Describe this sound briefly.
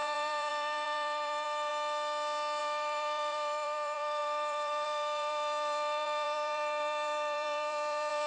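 Sentry 40V2T dual-tone electromechanical tornado siren sounding its steady Alert signal. Its two-note wail slides down in pitch as it winds down.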